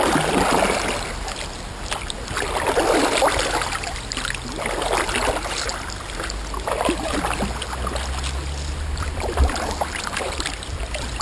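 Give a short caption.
Kayak paddle strokes through calm water.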